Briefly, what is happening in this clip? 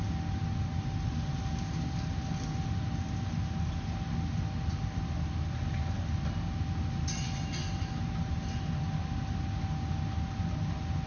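Steady low hum of kitchen fans and machinery running.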